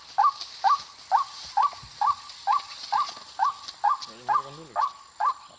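White-breasted waterhen (ruak-ruak) calling, a short hooked note repeated at a steady pace of about two calls a second.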